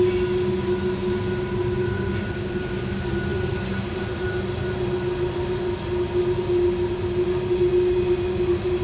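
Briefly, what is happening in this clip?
Freight train rolling through a tight curve, its wheels squealing against the rails in several steady high tones over the low rumble of the passing cars.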